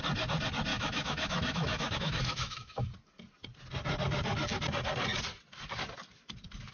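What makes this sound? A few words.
woodworking tool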